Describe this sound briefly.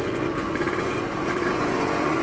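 Kawasaki Ninja 150 two-stroke single running through an aftermarket Aitech exhaust, with its airbox lid opened so the carburettor breathes freer.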